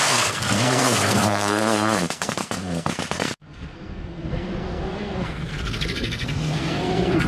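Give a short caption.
Rally cars at full speed in quick cuts: first a car passing flat out on a loose dirt road, engine revving up and down through the gears over the hiss and rattle of spraying gravel.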